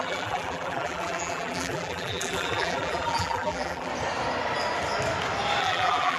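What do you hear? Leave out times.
Busy volleyball gym: overlapping voices of players and spectators, volleyballs being struck and bouncing on the hardwood floor, and frequent short high squeaks of sneakers, all echoing in a large hall.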